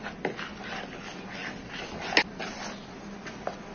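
A hand squishing and rubbing flour into a wet mix in a plastic bowl, bringing a bread dough together: soft rustling and squelching with scattered light clicks, and one sharper knock against the bowl a little past halfway.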